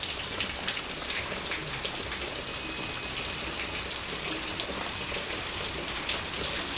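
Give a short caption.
Steady rain falling, an even hiss full of individual drops striking.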